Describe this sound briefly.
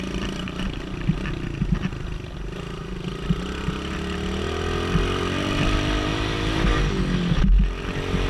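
Dirt bike engine running under way.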